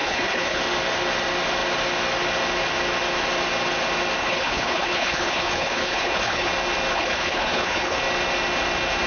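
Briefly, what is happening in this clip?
Hydraulic power unit of a 1,018-ton up-acting hydraulic press running steadily as the press closes: a continuous mechanical drone with several held tones.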